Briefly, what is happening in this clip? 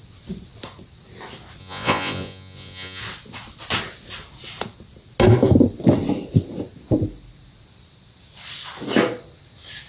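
Metal parts of an SK11 SWB-300W band saw being handled and fitted by hand: irregular clacks, knocks and rattles from the aluminium rip fence and table fittings.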